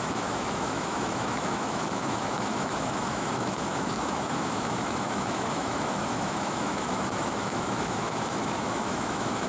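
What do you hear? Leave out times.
Steady, even hiss of ambient noise with no distinct events.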